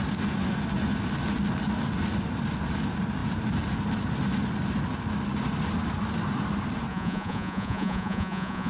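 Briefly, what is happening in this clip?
Steady engine and tyre noise of a vehicle driving at highway speed, with an even low hum.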